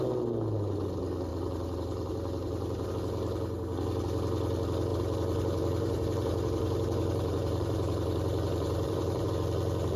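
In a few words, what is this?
car engine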